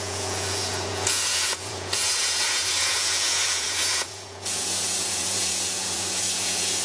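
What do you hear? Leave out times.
Plasma cutter cutting through steel welds on a tank hull.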